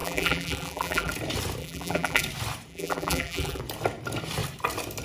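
Oiled butternut squash fries being tossed and mixed by hand in a clear bowl: an irregular run of wet shuffling and small knocks as the pieces move against each other and the bowl.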